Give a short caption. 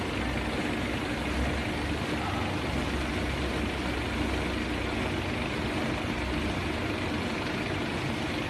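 Industrial A4 paper sheeting machine running steadily, feeding paper from the roll through its slitting wheels and cutting it into sheets: an even mechanical noise with a steady low hum.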